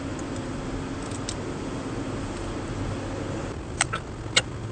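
Steady road and engine noise of a moving car heard from inside the cabin, with a few short sharp clicks about three and a half seconds in.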